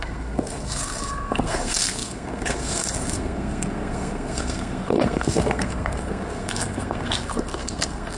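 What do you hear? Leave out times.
Eating by hand: chewing rice, greens and fried fish with many short mouth clicks, and fingers mixing rice on a plastic plate.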